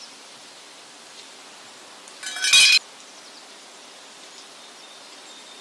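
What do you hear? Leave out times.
Heavy knife blade chopping chicken on a wooden block.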